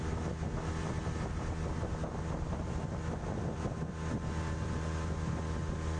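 Yamaha 40 hp outboard motor running steadily at speed, driving a fiberglass speedboat, with water rushing past the hull and wind on the microphone.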